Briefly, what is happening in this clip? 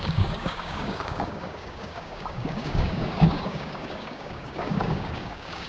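Rushing spring-melt river water around a solo canoe, with irregular paddle splashes and knocks.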